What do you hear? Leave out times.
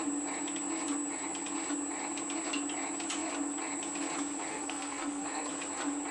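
Metal shaper taking a heavy roughing cut, 30 thou deep with 10 thou step-overs, across a metal block in a vise: the machine's steady hum and whine with a regular beat at each stroke of the ram.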